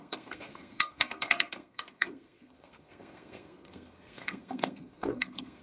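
Metal clicks and clinks as a VW starter motor is seated into the transaxle case and a nut is started on its mounting stud. A quick run of sharp clicks comes about a second in, and a few softer knocks follow near the end.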